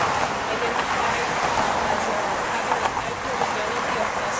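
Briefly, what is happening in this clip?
A woman talking close to the microphone, over steady road traffic noise.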